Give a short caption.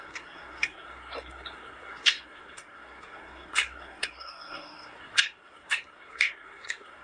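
Close-miked mouth sounds of a person eating rice and chicken curry by hand: irregular wet chewing, lip smacks and clicks.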